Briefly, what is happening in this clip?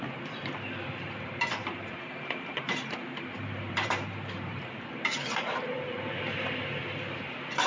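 Metal spoon clinking and scraping against a cooking pot during stirring, a handful of sharp clinks over a steady background hiss.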